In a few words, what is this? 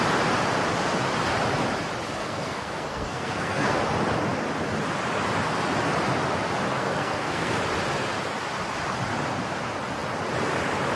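ocean waves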